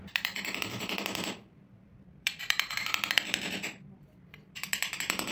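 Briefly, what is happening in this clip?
Metal spoons crunching and grating in gritty molding sand as they are pressed in and worked out to shape a mold, in three short bursts of rapid scratchy clicking.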